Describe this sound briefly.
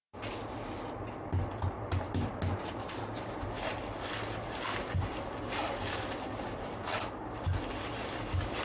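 A spoon scraping and tapping in a bowl of mashed potato. After a brief silent cut, scattered knocks, taps and rubbing as dough is pressed and rolled flat on a plastic-wrapped kitchen counter.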